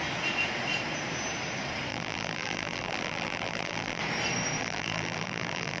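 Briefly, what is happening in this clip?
Dense city road traffic: a steady rumble of bus and truck engines and tyres, with a few short horn toots.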